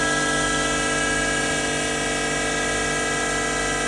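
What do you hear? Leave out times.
ENSHU E130 vertical machining center switched on and running, giving a steady machine hum with several constant tones that holds unchanged throughout.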